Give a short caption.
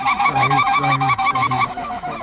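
Goose calling: rapid, loud runs of high yelping goose calls, three long runs with short gaps of lower calls between, as flocks of specklebellies (white-fronted geese) work over the blind.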